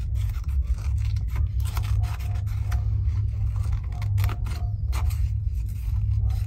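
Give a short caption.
Small scissors snipping paper, many short irregular cuts while trimming closely around a printed cut-out, over a steady low hum.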